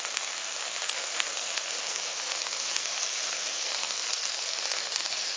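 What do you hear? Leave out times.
Cialfir Huevos, small egg-shaped F1 ground fountains, spraying sparks with a steady loud hiss and crackle.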